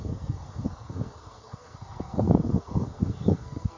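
Wind buffeting the microphone in irregular low rumbles, strongest a little past halfway.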